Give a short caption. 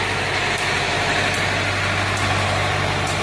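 Heavy diesel engines of road-paving machinery, a tandem road roller and an asphalt paver, running steadily.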